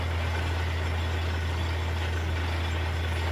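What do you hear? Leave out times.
Truck-mounted borewell drilling rig running steadily at the borehole, a loud constant low engine hum under a noisy hiss of water and cuttings being blown out of the hole. The bore has struck water.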